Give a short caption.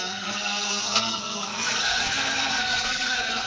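Many men's voices chanting together in unison, blending into a steady drone of held pitches.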